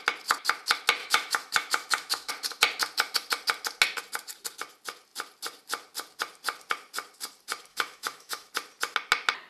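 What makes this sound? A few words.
knife chopping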